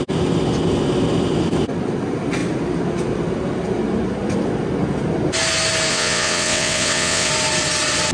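Angle grinder grinding a steel trailer frame to prepare it for welding, heard in short clips that cut in and out. The loudest clip, from about two-thirds of the way through, is a harsh grinding hiss over the motor's steady whine.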